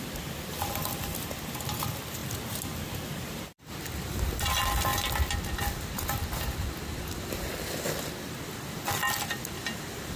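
Soft sizzling and crackling from a covered cast-iron Dutch oven over hot coals, with burning charcoal on its lid popping. One sharp pop near the end.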